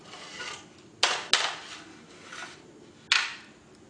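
Black plastic frame of a Cooler Master Notpal C2 laptop cooling pad clattering as it is turned over and set down by hand: two sharp clacks in quick succession about a second in, a third near the end, with handling rustle between.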